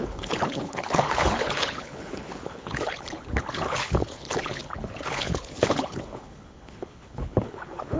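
Inflatable boat being rowed across calm water: oar blades dipping and splashing at an uneven pace, with occasional knocks from the oars and boat.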